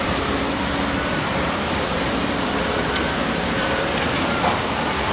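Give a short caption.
Engines running steadily, their pitch shifting now and then, with a few sharp knocks.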